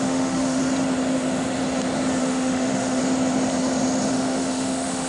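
A running engine: a steady drone with one constant hum over a wide rushing noise, unchanging throughout.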